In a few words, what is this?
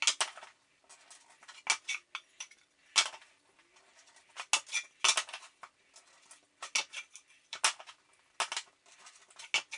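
table saw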